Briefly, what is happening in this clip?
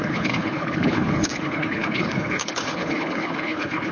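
Small boat motor running with a steady hum.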